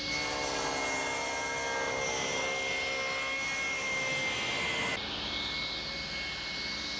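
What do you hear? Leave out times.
Sliding table saw running with a steady high whine while its blade rips a beech plank into strips, the cutting noise swelling and easing as the board is pushed through.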